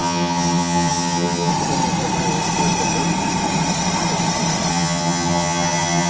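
Ivatt Class 2MT 2-6-0 steam locomotive No. 46443 hissing steadily as it edges slowly forward, with a steady hum under the hiss and no separate exhaust beats.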